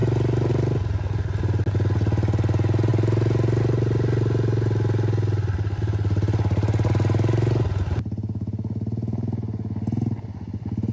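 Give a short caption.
A Power Wheels Jeep go-kart's 200cc single-cylinder four-stroke engine running through its muffler.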